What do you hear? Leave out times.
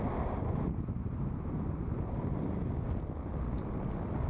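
Wind rushing over the microphone of a camera carried by a paraglider pilot in flight, a loud low rumble that swells and dips in gusts.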